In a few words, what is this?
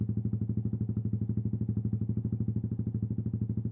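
motorcycle engine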